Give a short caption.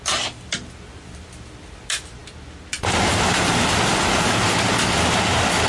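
A few sharp clicks as a camcorder is handled.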